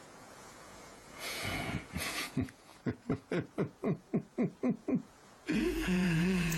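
A man chuckling softly: a breathy start, then a run of about ten short falling 'ha' sounds, roughly four a second. Near the end comes a short low hum from the voice.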